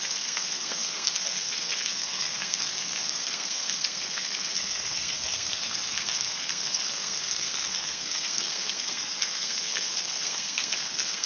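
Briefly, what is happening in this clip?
Waterfall at low flow: a thin stream of water spilling and splashing onto rock, a steady hiss.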